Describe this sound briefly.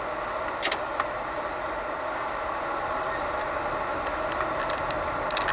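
Car driving slowly, heard from a dashcam inside the cabin.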